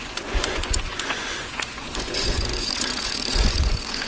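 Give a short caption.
Yeti SB150 mountain bike riding a dirt trail, heard from a GoPro on the bike or rider: tyre and drivetrain rattle, repeated low thumps of bumps and wind on the mic, and sharp clicks.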